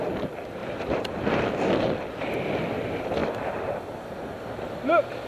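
Wind rushing over a cyclist's helmet-camera microphone while riding, mixed with road traffic noise from a car close by.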